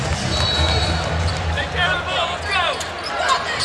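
Basketball shoes squeaking on a hardwood court in several short, sharp chirps about halfway through, as players cut and jostle to get open, over a steady arena crowd rumble.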